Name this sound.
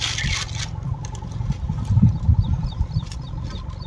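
sack rustling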